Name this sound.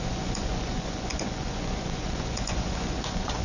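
keyboard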